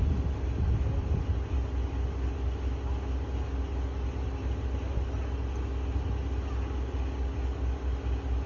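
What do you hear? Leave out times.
Boat engine running steadily underway: a constant low drone with a fast, even pulse and a steady hum above it.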